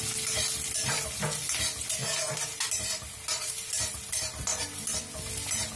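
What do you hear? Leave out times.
Cumin seeds and chopped green chillies sizzling in hot oil and butter in a metal kadai, with a spatula scraping and tapping against the pan as it stirs, in short sharp strokes at irregular intervals.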